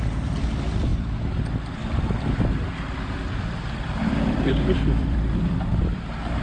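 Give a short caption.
Motorboat engine running steadily on open water.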